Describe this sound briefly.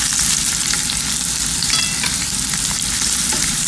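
Masala-coated fish shallow-frying in coconut oil in a nonstick pan: a steady sizzle with fine crackling.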